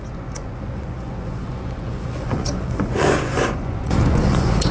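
Small metal clicks and rubbing as screws are worked into the stepper motor mount on top of a mill's Z-axis column, over a steady low hum. The rubbing comes in two short scratchy spells in the second half.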